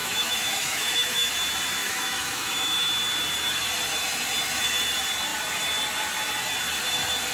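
Revlon One Step hot-air brush dryer running steadily, a blowing air rush with a thin high motor whine, as it is drawn through the hair.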